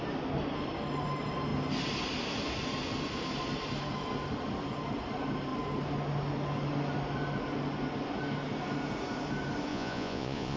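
Double-decker passenger coaches rolling slowly past as the train arrives, with a steady rumble and low hum from the wheels and running gear and a faint brake squeal. A burst of hiss comes in about one and a half seconds in and lasts about two seconds.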